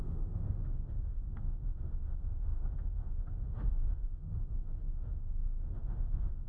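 Car driving downhill on a loose gravel road, heard from inside the cabin: a steady low rumble of tyres on gravel with scattered crackles of stones, one sharper crack a little under four seconds in.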